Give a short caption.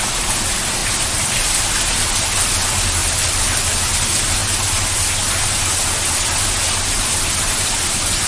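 Heavy rain falling steadily onto a flat concrete rooftop and the trees around it: a dense, even hiss of drops splashing into standing water, with fine spatters throughout.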